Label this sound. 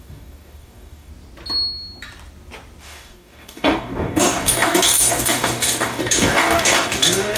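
ice cubes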